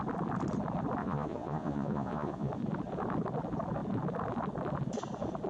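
Gusty wind buffeting the microphone, a loud, unsteady rumble with no steady tone, with two brief high-pitched sounds, about half a second in and near the end.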